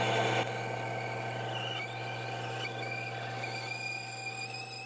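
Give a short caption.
Small benchtop lathe running, its motor and gearing humming steadily, while a boring bar takes a light cut inside a Delrin bushing.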